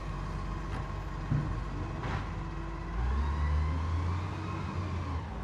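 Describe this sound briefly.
Iveco garbage truck's diesel engine running as the truck approaches.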